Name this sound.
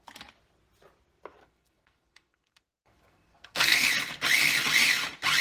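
food processor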